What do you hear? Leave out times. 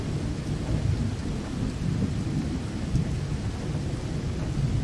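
Heavy rain falling steadily.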